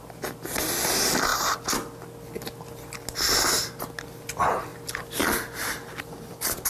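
Close-miked eating of cooked snow crab leg: several short slurping, sucking hisses as the meat is drawn out of the shell by mouth, with sharp lip-smack and chewing clicks in between.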